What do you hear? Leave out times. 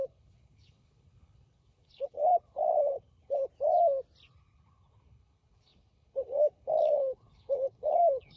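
Spotted dove cooing in runs of short coos with pauses between.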